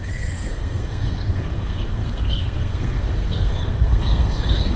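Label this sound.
animal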